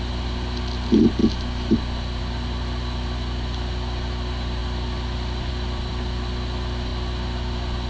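Hard drive spinning with a steady hum and whine of several fixed tones, with a couple of short low thuds between one and two seconds in. The drive spins normally but cannot be accessed, a symptom of disk firmware corruption.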